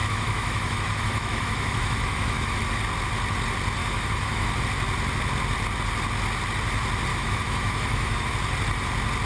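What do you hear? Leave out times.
Light aircraft's propeller engine running steadily with wind rushing over the microphone outside the cabin, through final approach and the landing rollout.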